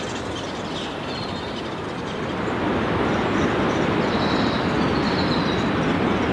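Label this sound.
ambient noise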